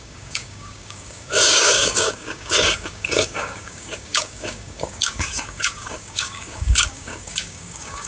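A person biting into and chewing juicy dekopon (Hallabong) mandarin segments: a wet bite about two seconds in, then a run of short wet mouth clicks and smacks, roughly two a second.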